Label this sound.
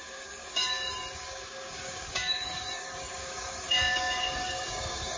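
locomotive bell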